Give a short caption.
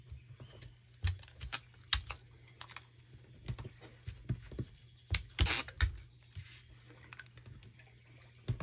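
Irregular light taps and clicks of hands working paper and tape down onto a scrapbook page.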